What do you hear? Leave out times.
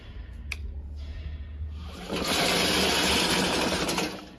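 Brushless electric drive motors of a tracked remote-control lawn mower whirring as it drives on battery power with the gasoline engine off.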